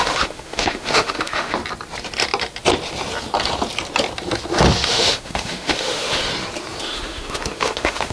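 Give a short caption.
Cardboard box and plastic packaging rustling and crinkling in irregular spells with short pauses, as a toy lightsaber is pulled out of its box.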